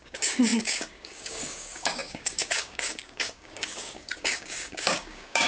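Close-miked eating: chewing and mouth sounds with sharp clicks of a spoon against a steel plate. A short voiced sound comes about half a second in.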